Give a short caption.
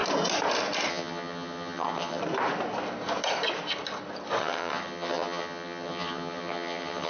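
Hands working wires and small plastic parts around a 3D printer's aluminium frame: scattered clicks, taps and rustles.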